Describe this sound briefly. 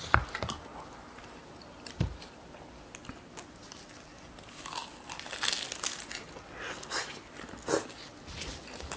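Close-miked eating: bites and chewing with scattered crisp crunches, among them the dry seaweed wrap of a triangle kimbap being bitten into.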